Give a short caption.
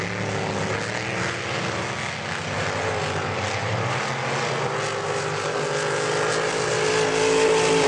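Several unlimited displacement-class race boats' supercharged engines running at full throttle.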